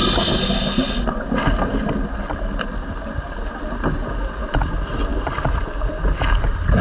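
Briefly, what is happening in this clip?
Scuba diver breathing through a regulator underwater: a hiss on each of three inhalations, with rumbling exhaust bubbles between them.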